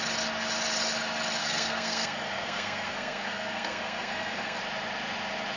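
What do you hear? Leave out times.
Wood lathe turning a block of boxwood while a hand-held turning tool cuts into it.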